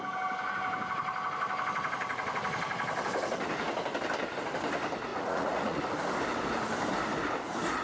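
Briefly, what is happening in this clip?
Japanese level-crossing warning bell ringing with a train passing, its wheels clattering over the rail joints.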